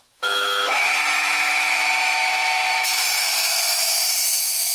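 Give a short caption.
A few scraping, sliding noises as the steel tube is handled in the saw's vise.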